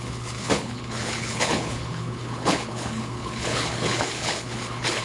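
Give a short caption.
Plastic garment packaging crinkling and rustling as it is handled and opened, with several sharper crackles, over a steady low hum.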